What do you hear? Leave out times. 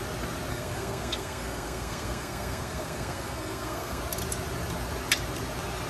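Steady mechanical hum.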